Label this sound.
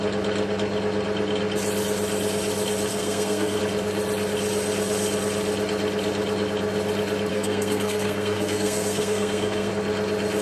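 lathe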